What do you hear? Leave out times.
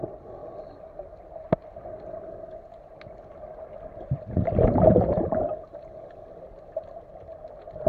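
Underwater sound of scuba exhalations.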